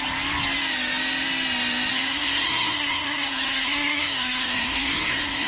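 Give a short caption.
Brushless motors and propellers of a Cinelog 35 ducted cinewhoop FPV drone, a steady buzzing whine whose pitch dips and rises a little with the throttle, picked up up close by the camera riding on the drone.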